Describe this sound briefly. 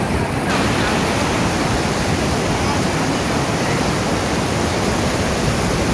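Rushing water of a fast, rocky mountain stream pouring over rapids, a steady, even rush.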